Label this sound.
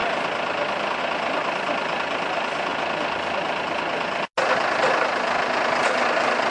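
engine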